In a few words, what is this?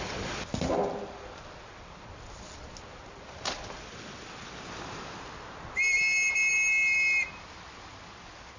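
whistle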